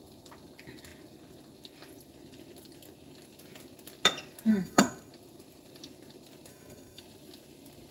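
Two sharp clinks of a metal fork against a ceramic plate, a little under a second apart about halfway through, with a short low falling sound between them, over a faint steady hum.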